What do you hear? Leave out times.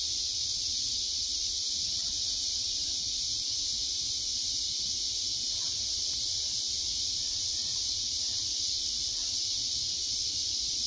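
Steady, high-pitched insect chorus, an even hiss with no breaks.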